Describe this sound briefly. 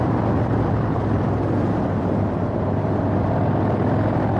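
Motorcycle engine pulling steadily at cruising speed, around 3,200 rpm, with wind and road noise, picked up by a helmet-mounted camera's microphone.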